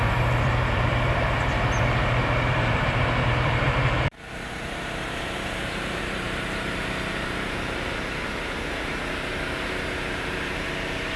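Large diesel excavator engine idling close by with a loud, steady low hum. About four seconds in it cuts off abruptly, and a quieter steady mechanical hum carries on.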